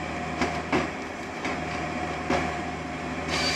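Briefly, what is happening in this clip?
Bobcat 5-ton excavator working as a timber harvester: its engine runs steadily while the harvester head cracks and snaps wood and branches again and again.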